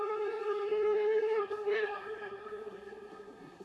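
Steam locomotive whistle sounding a long, steady single-pitched blast that breaks off briefly and swells again about two seconds in, then fades slowly away.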